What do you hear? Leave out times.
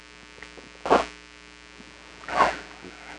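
A man drinking stout from a glass mug.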